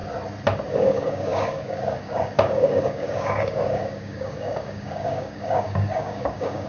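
A spoon stirring thick cornstarch-and-milk custard cream in a metal pot, with a continual scraping and sloshing and two sharp knocks against the pot, about a second and about two and a half seconds in. The cream is thickening on the heat and is being kept moving so it doesn't stick to the bottom.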